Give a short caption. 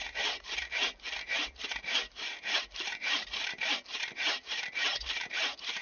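Hand bow saw cutting firewood from a log, the blade rasping back and forth through the wood. Uneven strokes come first.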